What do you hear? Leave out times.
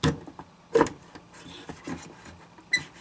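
A glass blender jar being handled and set on its base: a few sharp knocks and clatters.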